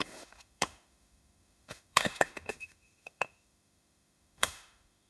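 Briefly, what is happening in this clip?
Short hatchet splitting already-split firewood into smaller pieces on a stump chopping block: many sharp, irregularly spaced chops of the blade into the wood and block, some in quick runs of two or three, with the wood cracking apart.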